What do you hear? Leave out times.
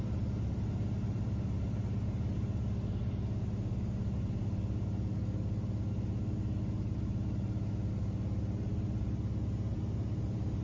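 Single-engine seaplane's piston engine and propeller droning steadily in cruise flight, heard inside the cabin.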